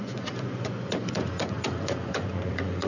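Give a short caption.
Electric angle grinder running against the rusted sheet metal of a van's wheel arch.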